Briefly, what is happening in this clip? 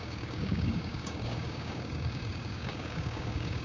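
Diesel engines of a JCB 3DX backhoe loader and a Mahindra tractor running steadily at idle while the backhoe loads soil into the tractor's trolley.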